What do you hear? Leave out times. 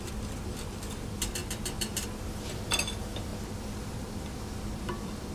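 Wire whisk stirring a red-wine sauce in a copper saucepan.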